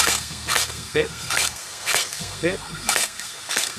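Airsoft AK rifle shooting at targets: sharp cracks coming in three pairs, the two cracks of each pair about half a second apart.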